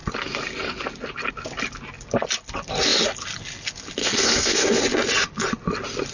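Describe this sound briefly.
Close-miked eating sounds: wet chewing, lip-smacking and slurping of braised lamb chops pulled off the bone.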